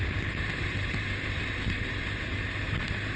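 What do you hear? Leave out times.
Kawasaki ZX-6R's 600cc inline-four engine idling and ticking over at low revs in stop-and-go traffic, a steady low hum that shifts a little now and then. A few sharp clicks stand out.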